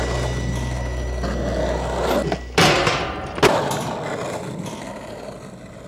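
Skateboard wheels rolling on concrete with a steady rumble as the board carves a bowl. Two sharp loud knocks from the board come about two and a half and three and a half seconds in, and the rolling fades as the board moves away.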